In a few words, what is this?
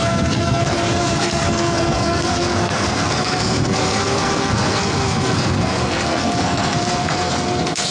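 road train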